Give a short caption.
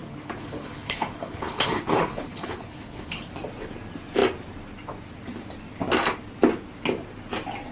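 Close-up eating sounds from people eating pounded yam and soup with their hands: scattered wet clicks and smacks of chewing and of fingers working the food.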